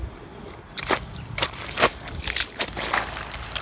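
Footsteps in wooden mud pattens tied under sneakers, stepping through wet mud and low weeds. Several irregular soft crunches and squelches start about a second in as the boards are lifted and set down.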